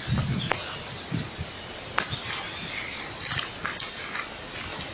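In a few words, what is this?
click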